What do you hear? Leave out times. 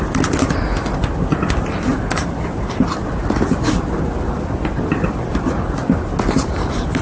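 Computer keyboard being typed on in several short bursts of faint keystroke clicks, with pauses between them.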